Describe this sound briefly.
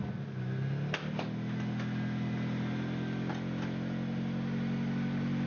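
Acura Integra's stock non-VTEC Honda B20 four-cylinder engine idling steadily.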